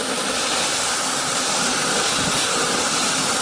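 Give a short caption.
High-pressure water jet from a LaserJet sewer-jetter nozzle blasting inside a drain pipe: a loud, steady hissing rush of spray against the pipe walls.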